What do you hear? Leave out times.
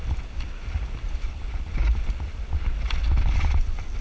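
Mountain bike riding fast down a dirt trail, heard from a GoPro on the rider: a steady low rumble of wind on the microphone and tyres over dirt, with the bike rattling over the ground.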